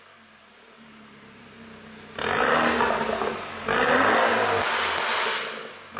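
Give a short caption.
BMW F30 320i's turbocharged four-cylinder engine revved in repeated short blips, about fifteen, heard at the exhaust. As the revs fall after each blip there is popping and crackling from a pop-and-bang exhaust tune.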